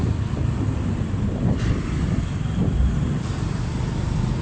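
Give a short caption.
Honda Splendor NXG 100 cc single-cylinder four-stroke motorcycle engine running steadily as the bike rolls along, heard with wind and road noise on the handlebar-mounted camera's microphone.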